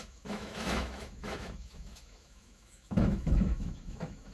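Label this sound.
handling noise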